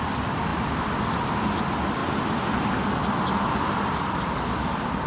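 Wind buffeting the microphone with a low, uneven rumble over steady outdoor noise, and a car driving past on the street.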